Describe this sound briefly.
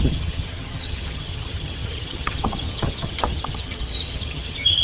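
Kayak paddling on marsh water: paddle splashes and knocks over a steady lapping of water.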